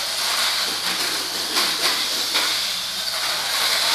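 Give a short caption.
Tamiya Mini 4WD cars running on a plastic track: a steady high-pitched whir, with a few sharp clicks as they knock against the track.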